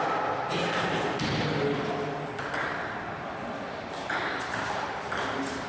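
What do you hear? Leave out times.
Table tennis ball clicking on the table and bats.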